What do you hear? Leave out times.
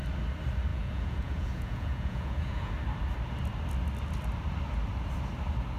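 Steady low rumble of a 700 series Rail Star Shinkansen train running, heard inside the passenger car while it passes through a tunnel.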